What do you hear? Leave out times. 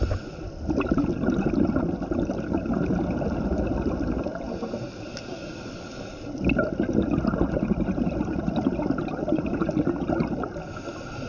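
Water bubbling and gurgling in a repeating cycle.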